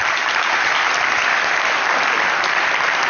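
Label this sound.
audience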